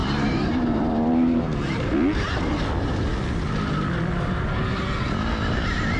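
Motocross race from on track: gas dirt bike engines rise and fall in pitch as the bikes accelerate and back off, over a steady rush of noise.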